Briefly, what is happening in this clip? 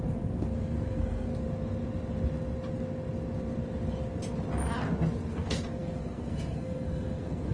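Inside the cab of an ÖBB 1016 electric locomotive running along the line: a steady low rumble of the running train with a steady tone above it, and a few sharp clicks now and then.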